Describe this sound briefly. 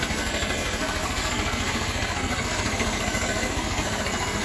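Tractor engine running steadily under load, driving a 4×3 PTO centrifugal water pump, with the steady rush of a full-bore water jet from the discharge hose.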